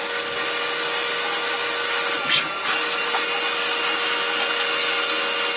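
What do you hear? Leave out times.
Tormach CNC lathe machining bar stock, sped up fourfold.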